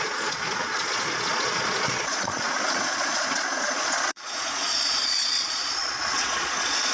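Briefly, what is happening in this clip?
Wood lathe spinning a wooden bed leg while hand tools work the turning wood: a continuous scraping, shaving noise.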